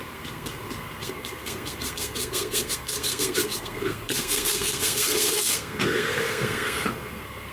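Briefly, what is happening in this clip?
A flat brush dabbing and scrubbing oil paint onto the painting surface, in quick runs of scratchy taps with quieter stretches of paint being mixed on the palette.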